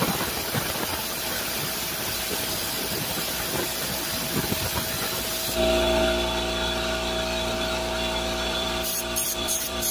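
Compressed air blowing A/C flush solvent out through an evaporator coil: a steady, even hiss that cuts off about five and a half seconds in. A steady hum follows, with a run of rapid clicks near the end.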